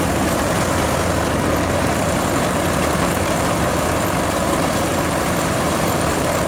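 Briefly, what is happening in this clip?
Kubota AR70 combine harvester running steadily.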